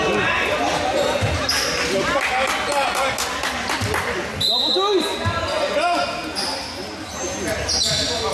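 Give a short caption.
Basketball bouncing and dribbling on a hardwood gym floor during play, amid shouting and calling voices of players and spectators, echoing in the large gym.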